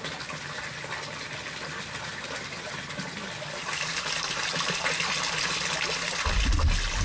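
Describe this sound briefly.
Steady rush of water from the pool's small waterfall feature.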